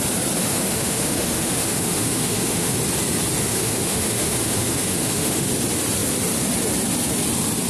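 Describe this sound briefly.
Steady rushing of a small waterfall pouring into its pool.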